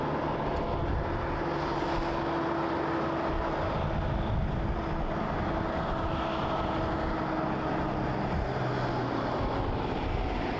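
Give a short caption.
Diesel engine of a bonneted semi-truck towing a bulk tanker trailer, running loud as it comes round a bend and passes close by, its pitch rising and falling.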